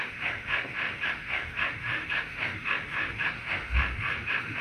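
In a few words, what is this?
steam locomotive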